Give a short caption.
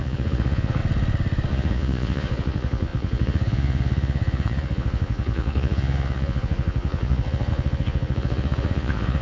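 Motor vehicle on the move: a steady engine drone with a rough, fluctuating low rumble of road and wind noise.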